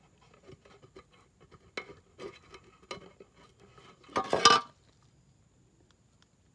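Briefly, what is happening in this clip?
Knocks and clinks of a rusty steel final drive cover being handled and turned over, its gasket rubbing. The knocks are scattered.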